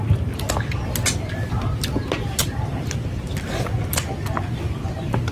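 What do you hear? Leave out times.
Cooked crab shell being cracked and picked apart by hand, small sharp cracks and clicks scattered throughout, with chewing between them.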